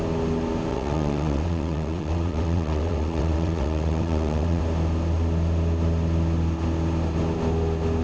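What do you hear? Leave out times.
Steady drone of a single-engine light airplane's piston engine and propeller in cruise, heard from inside the cockpit.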